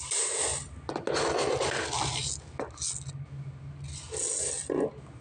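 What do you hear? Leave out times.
Uncooked rice being scooped from a plastic container with a plastic cup and poured.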